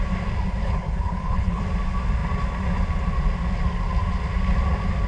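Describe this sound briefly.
Wind rushing over an action camera's microphone during a tandem paraglider flight, a steady low rumble.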